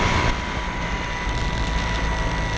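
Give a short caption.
Radio-controlled plane's motor and propeller running at a steady, whining pitch, heard from a camera on the plane, with wind rushing over the microphone.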